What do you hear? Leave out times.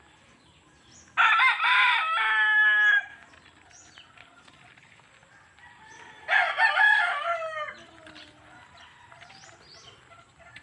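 Gamecock roosters crowing.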